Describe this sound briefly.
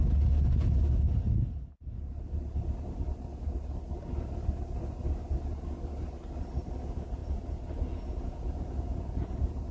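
Low steady background rumble.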